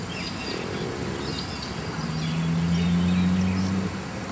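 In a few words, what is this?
birds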